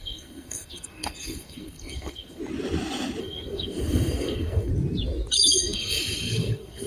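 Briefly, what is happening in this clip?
Small birds chirping in short, scattered calls.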